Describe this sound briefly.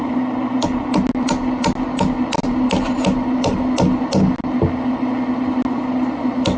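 Claw hammer striking pliers that grip a stainless steel cable railing end fitting, driving it through the hole in a wooden deck post.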